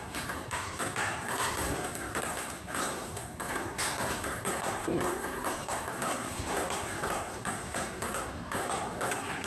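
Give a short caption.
Table tennis forehand rally: the plastic ball clicks in a quick, even rhythm as it is struck by the paddles and bounces on the table, with no break in the exchange.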